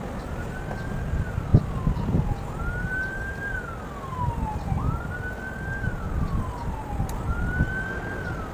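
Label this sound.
siren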